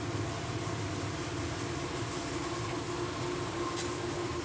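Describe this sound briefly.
Steady indoor room noise: a low machine hum over an even hiss, with a couple of faint clicks.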